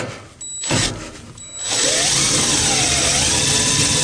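Cordless drill driving a self-drilling screw into a sheet-metal heater housing. It runs for about three seconds from two seconds in, its motor pitch wavering as it labours, after a couple of short clicks. The screw struggles to cut into the metal, which is hard enough to need pre-drilled holes.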